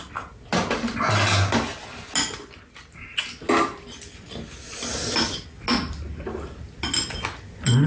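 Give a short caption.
Chopsticks clicking and scraping against ceramic bowls and a metal serving tray while eating, with scattered knocks as mugs and dishes are handled.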